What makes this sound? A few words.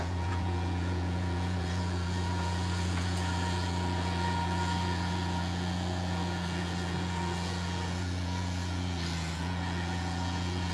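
mini track loader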